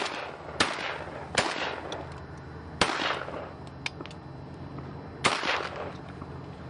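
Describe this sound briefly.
Shotguns fired at a flock of ducks.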